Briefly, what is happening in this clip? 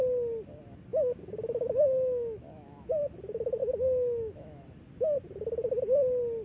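Male Barbary (ringneck) dove cooing over and over.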